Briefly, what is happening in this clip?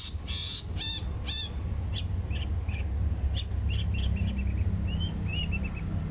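Long-tailed shrike (cendet) calling: runs of short, sharp, high chirping notes.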